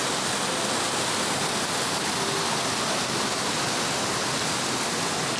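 Indoor fountain: streams of water falling from a height into a shallow pool, a loud, steady splashing rush. It comes in suddenly just after the start and cuts off suddenly near the end.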